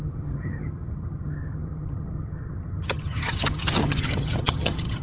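Wind rumbling on the microphone. From about two and a half seconds in, a burst of rapid splashing and crackling as a hooked fish thrashes in the shallows at the shore.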